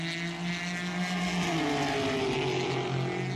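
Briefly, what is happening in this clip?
Race car engines at racing speed passing by: a pair of GT cars builds up and sweeps past, their engine notes dropping in pitch as they go by.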